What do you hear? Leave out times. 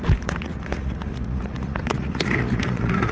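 Handheld phone microphone handling noise.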